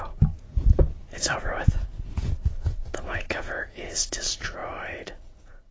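Fingers scratching, rubbing and tapping hard and fast directly on a condenser microphone's metal grille and body at close range. It gives an uneven run of scratchy, swishing strokes with dull handling thumps from the mic itself.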